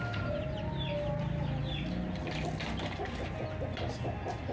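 Chickens clucking, with a few brief sharp knocks.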